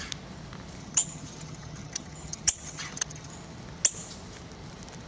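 Male northern cardinal cracking black sunflower seeds in its beak: sharp single clicks, irregularly spaced, every second or so.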